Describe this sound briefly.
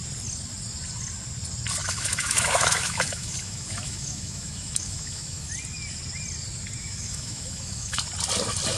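Macaques moving and splashing in shallow muddy water.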